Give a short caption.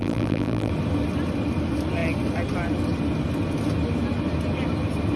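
Steady, loud airliner cabin noise: the low, even sound of the jet engines and air rushing past the fuselage, with passengers' voices faintly in the background.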